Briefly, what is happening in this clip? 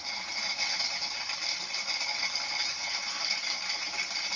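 Water from an aquaponics loop-siphon drain pipe running into a sump tank.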